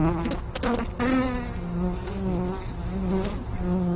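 Honeybees buzzing as they fly close past the microphone, the buzz wavering up and down in pitch, loudest at the start and fainter after. A few sharp clicks in the first second.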